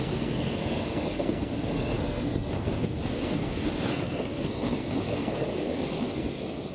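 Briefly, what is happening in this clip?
Intermodal freight train's double-stack container cars and trailer flatcars rolling past close by: a steady, loud noise of steel wheels running on the rails.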